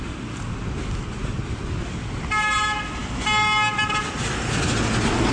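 A vehicle horn honks twice, two short blasts about a second apart, over the steady noise of street traffic, which grows louder near the end.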